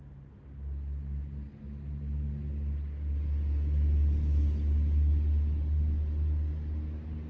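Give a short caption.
A motor vehicle driving past.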